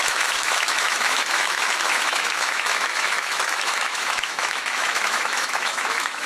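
Audience and cast applauding together: a steady, dense round of clapping that eases slightly near the end.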